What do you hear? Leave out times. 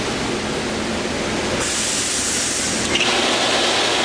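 Enco 6-inch by 48-inch belt sander running steadily: an electric motor hum under a continuous hiss from the moving belt.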